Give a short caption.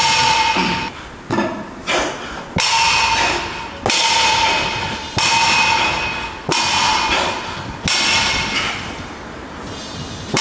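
Cast-iron plates on a loaded barbell clanking as the bar is worked through repetitions.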